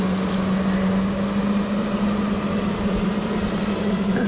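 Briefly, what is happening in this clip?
Electric go-kart running: a steady low motor whine, holding nearly one pitch, over a rushing wind and tyre noise.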